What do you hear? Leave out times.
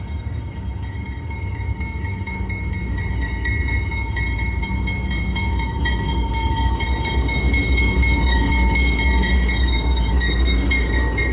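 Norfolk Southern welded rail train rolling by.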